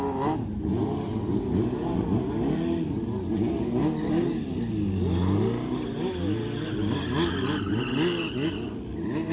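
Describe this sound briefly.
Motorcycle engines revved hard, their pitch rising and falling constantly, as long-swingarm bikes drift, with tyre squeal coming and going.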